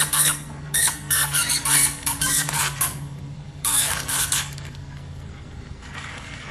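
Dwarf Campbell hamster scrabbling and rustling in pellet bedding: quick bursts of dry scratching for about three seconds, another short run about three and a half seconds in, then only faint rustling, over a steady low hum.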